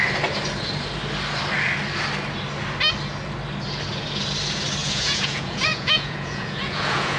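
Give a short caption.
Zebra finches calling in a cage.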